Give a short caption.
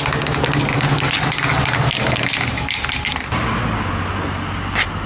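Aerosol spray-paint can being shaken.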